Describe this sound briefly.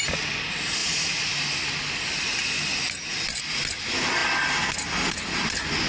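Hammer blows on a steel drift bar driving the bearing out of a pellet mill roller shell: light metal clinks and a scrape first.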